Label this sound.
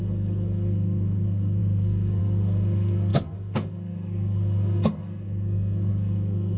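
microwave oven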